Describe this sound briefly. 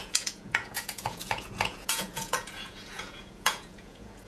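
Metal knife and spatula clicking and scraping against a square glass baking dish while a baked casserole is cut into squares and a slice is worked loose.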